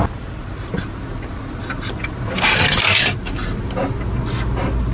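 Sharpie marker scratching across the painted steel floor of a van in a quick run of short strokes, about two and a half seconds in.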